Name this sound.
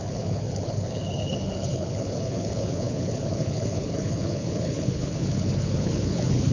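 engine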